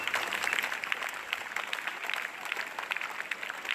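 Applause: a group of people clapping, strongest at first and easing off a little toward the end.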